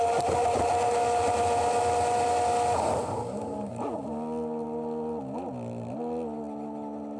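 Sea-Doo personal watercraft engine running at high, steady revs with rushing water spray, then the throttle is let off about three seconds in and the engine drops to a lower steady speed, with three short blips of throttle.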